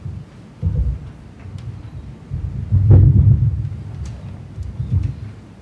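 Handling noise from a handheld microphone as it is moved and fitted into its stand: a few low, muffled thumps and rumbles, the loudest about two and a half seconds in.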